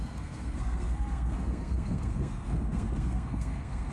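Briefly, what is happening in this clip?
Steady low rumble of an MTA 6 train on the elevated line, mixed with street traffic.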